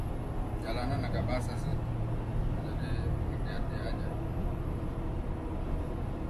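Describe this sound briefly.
Steady low drone of a semi truck's engine and tyres on the highway, heard from inside the cab.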